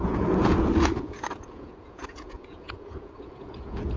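Metal clutch plates clinking and scraping as a Honda CG125's clutch centre, stacked with its friction and steel plates, is worked down over the shaft into the clutch housing. A rustling, scraping handling sound in the first second and a half, then a run of light metallic ticks as the plates settle.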